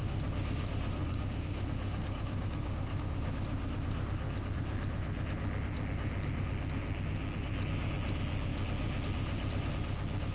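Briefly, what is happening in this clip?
Chinese 8 kW diesel air heater running: a steady low hum from its blower.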